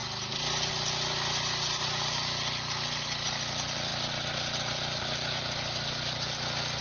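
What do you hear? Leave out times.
MH610 power weeder's small engine running steadily while its rotary tines till the soil between banana plants.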